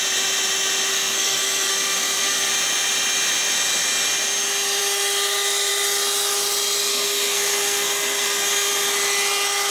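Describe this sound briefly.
Vintage 140-watt electric hand mixer running unloaded with its beaters fitted: a loud, steady motor whine.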